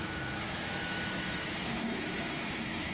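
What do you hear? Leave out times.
Multi-spindle profile drilling machine running with a steady mechanical hum and whine, broken by a few sharp metallic clicks.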